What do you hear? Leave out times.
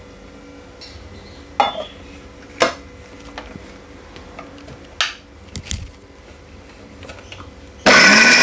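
Kitchen mixer grinder (mixie) grinding chopped fresh ginger in a steel jar.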